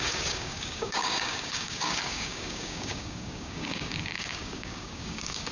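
Light clicks, taps and rustling as a plastic inline fuel filter and rubber fuel line are handled and fitted together, with a sharper knock about half a second in and another near the end.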